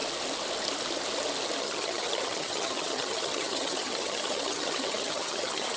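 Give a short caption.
Small woodland creek flowing and trickling over stones, a steady rush of water.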